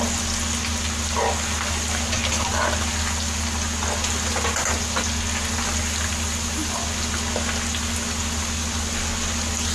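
Grated raw potato shreds frying in hot mustard oil in a kadhai: a steady bubbling sizzle, with a slotted spoon stirring and a few light knocks against the pan, the sharpest about four and a half seconds in. The potato is being fried until crisp.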